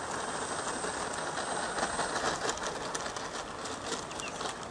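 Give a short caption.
Outdoor wind noise buffeting the microphone.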